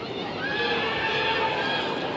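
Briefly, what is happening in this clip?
Football stadium ambience: a steady background of crowd noise, with distant shouted voices from across the ground rising and falling throughout.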